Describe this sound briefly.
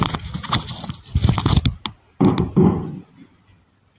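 Rubber cricket bat grip being forced over a grip-fitting cone and handle: irregular rubbing, scraping and knocks of rubber and wood.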